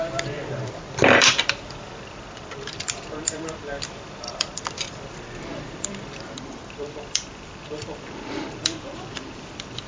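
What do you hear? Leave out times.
Small metal hand tools, a pry tool and tweezers, clicking and scraping against a smartphone's frame during disassembly: scattered sharp ticks and taps.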